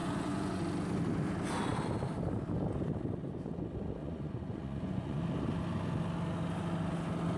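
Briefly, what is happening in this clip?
2008 JCB 8040 mini excavator's diesel engine idling steadily.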